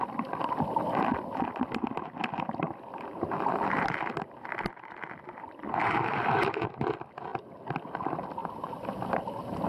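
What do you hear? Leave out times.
Sea water sloshing and gurgling around an underwater camera, with many sharp clicks and knocks scattered through it.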